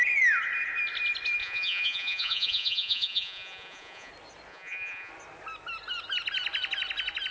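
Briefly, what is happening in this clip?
Songbirds singing in the trees.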